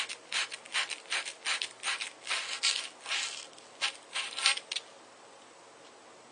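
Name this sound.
sandpaper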